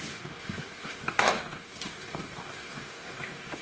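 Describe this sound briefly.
Aluminium foil crinkling and rustling loudly as it is torn off and pressed into a frying pan.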